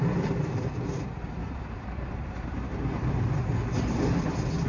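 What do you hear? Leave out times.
Running noise of a JR West 207 series electric train under way, heard from inside the driver's cab: a steady low rumble of wheels on rail and the car body, swelling and easing a little.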